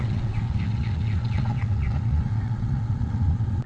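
A low steady hum with a faint run of about eight short, falling high chirps, around four a second, in the first half.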